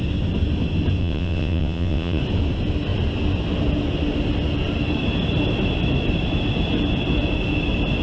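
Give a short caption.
Freight cars of a long mixed freight train rolling past: a steady low rumble of steel wheels on rail. Thin high-pitched wheel squeals ride over it.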